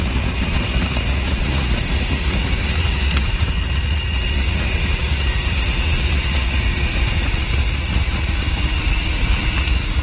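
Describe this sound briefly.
Open-cockpit ultralight aircraft in cruise: the engine drones steadily, its pitch drifting slightly up and down, under heavy wind rush on the microphone.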